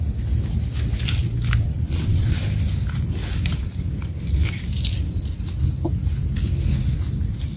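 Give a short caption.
Ground cherry plants' leaves and stems rustling as a hand reaches in to pick the husked fruits.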